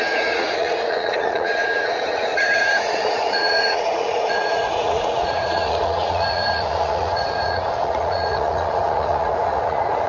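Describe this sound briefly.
Reversing alarm of a Huina RC dump truck backing up.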